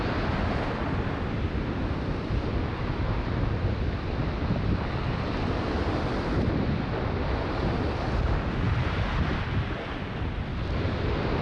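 Wind buffeting the microphone with a low rumble, over the steady rush of breaking surf.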